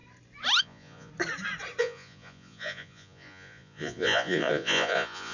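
A short, sharp rising squeal about half a second in, then a burst of human laughter near the end.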